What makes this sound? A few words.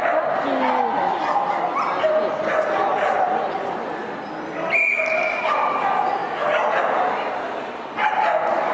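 dog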